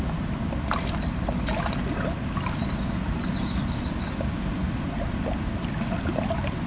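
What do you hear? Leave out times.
Riverside ambience: a steady low rush with scattered bird calls and a few faint clicks.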